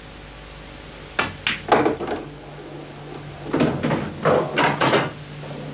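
Pool balls clacking during a shot: the cue strikes the cue ball and balls knock together as the yellow goes into the middle pocket. A cluster of sharp knocks comes about one and a half seconds in, and another run of knocks follows around four to five seconds in.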